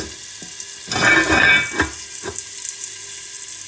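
Chicken and onions frying in an enamelled cast-iron Zwilling pot as its lid is put on: bursts of sizzling and lid noise in the first two seconds or so. After that the covered pot goes quiet, with a faint steady hum behind it.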